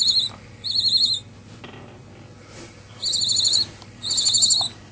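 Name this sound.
barn owl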